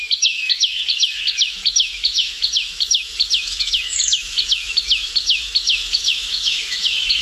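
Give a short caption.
Common tailorbird singing its loud repeated call, rendered "pichaav pichaav".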